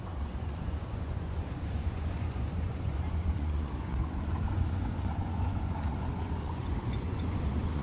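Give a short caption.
Steady city street traffic noise, the running of many cars on a busy road, with an occasional car horn.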